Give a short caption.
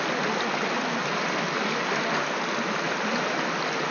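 Shallow stream flowing over stones, heard close to the water surface: a steady, even rush of water.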